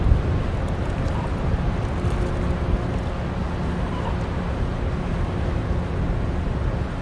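Steady low rumble of a passing cargo ship's engine, with a faint constant hum above it.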